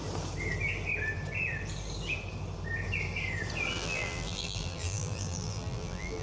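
Dawn chorus of songbirds: many short, faint chirps and trills from several birds overlapping, with no pause.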